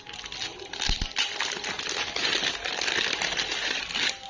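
Clear plastic shrink-wrap being pulled off a pair of metal aerosol deodorant cans, crinkling and rustling. A couple of sharp metallic clinks from the cans knocking together come just over half a second in.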